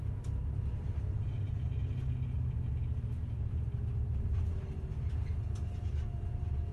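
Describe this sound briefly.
Route bus running along a road, heard from inside the cabin at the front: a steady low rumble of engine and road noise.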